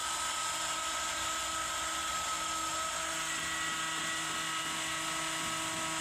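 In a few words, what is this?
router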